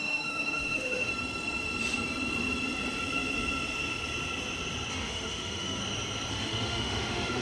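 Great Northern Class 717 electric multiple unit at the platform, close by. Its electrics give a steady high whine over a low rumble.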